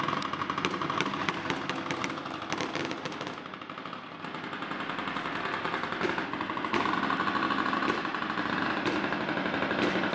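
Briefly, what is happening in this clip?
Fireworks display: a dense, continuous crackle of rapid pops and bangs, with a few sharper, louder reports standing out now and then.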